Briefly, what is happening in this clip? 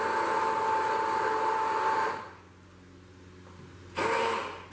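Immersion (stick) blender running in a plastic jug, puréeing boiled apricots and mint leaves in their cooking water. It runs in about six bursts.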